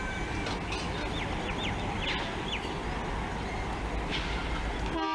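WDM-3A diesel-electric locomotive, with its 16-cylinder ALCO 251 engine, running under load with a steady low chugging rumble. About five seconds in its horn starts: a loud, steady multi-tone blast that is still sounding at the end.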